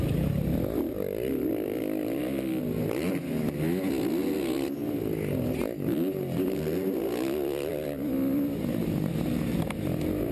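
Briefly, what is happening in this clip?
Motocross bike engine heard from onboard, loud and continuous, its pitch repeatedly climbing and dropping as the throttle is opened and closed around the track.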